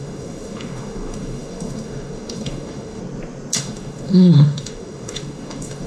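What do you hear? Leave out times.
Close-up eating sounds of a person taking a forkful of potato salad.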